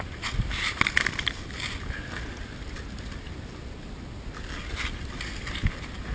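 Crunching and rustling of dry leaf litter from footsteps and handling, loudest in a cluster of crackles about a second in, over a low rumble of wind on the microphone.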